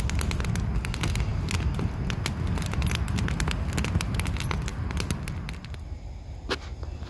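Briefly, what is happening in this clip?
Wood campfire crackling and popping over a low rumble.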